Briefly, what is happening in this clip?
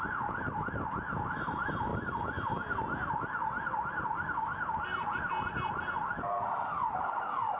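A vehicle siren on a fast yelp.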